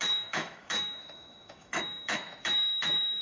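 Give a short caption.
Hammer tapping a Yamaha XS650 crankshaft flywheel half to start it onto the crankpin before pressing. About eight sharp metal-on-metal strikes come in two runs of four, with a short pause between, each leaving a high ringing tone.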